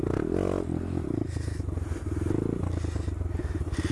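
Honda Grom's single-cylinder four-stroke engine revving briefly about half a second in, then running steadily at low revs as the bike rolls along a rough dirt trail.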